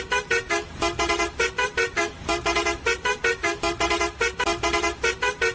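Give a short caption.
Vehicle horn: one long steady blast.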